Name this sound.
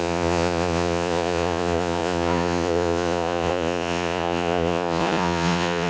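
kart engine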